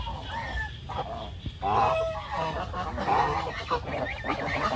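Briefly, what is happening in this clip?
A flock of domestic geese honking.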